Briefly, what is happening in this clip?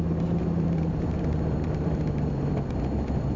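Ford F-350 plow truck's V10 engine and drivetrain running, heard from inside the cab.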